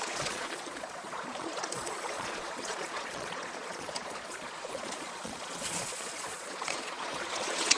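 Steady wash of river water around a kayak, with a few faint ticks and one short, sharper click about seven and a half seconds in.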